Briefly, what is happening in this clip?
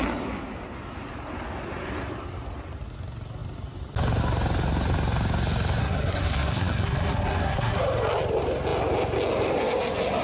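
Fighter jet engine noise from a display flying overhead.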